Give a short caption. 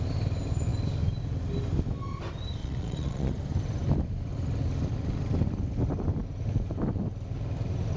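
Motorcycle engine running steadily on the move, a constant low hum mixed with road and wind noise.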